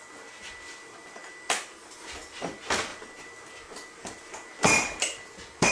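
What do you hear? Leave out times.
Old kitchen cabinets and ceiling trim being pried loose and taken down: irregular knocks, creaks and squeaks of wood and nails.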